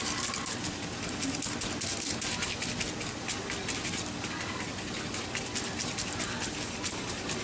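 Flat paintbrush stroking and dabbing wet decoupage medium over wrinkled paper, with many small irregular crackles and swishes as the brush works the paper down.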